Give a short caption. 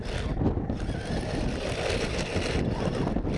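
Heavy wind noise buffeting the microphone, mixed with the electric drive of a 1:16 scale RC tank running as it grinds through deep mud.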